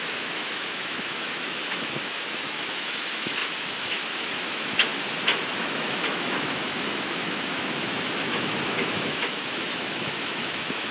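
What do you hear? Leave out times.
Ocean surf breaking on a beach: a steady rushing of waves with no distinct individual crashes, and a few brief faint ticks.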